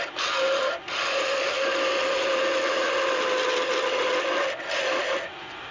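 Turning tool cutting a spinning purpleheart pen blank on a wood lathe, played back at double speed: a loud, dense scraping with a steady tone under it. The cut breaks off for a moment twice, then stops near the end, leaving a quieter hum.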